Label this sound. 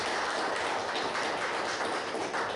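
applause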